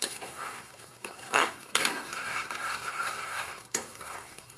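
Wooden spatula stirring and scraping a thick tomato-onion masala paste in a steel kadai, with a few sharp knocks against the pan over the faint sizzle of the cooking paste.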